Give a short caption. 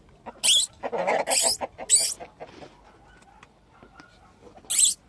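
Poultry in a mixed flock of chickens and turkeys giving short, high-pitched squeaky calls, each falling in pitch, about seven of them in two clusters.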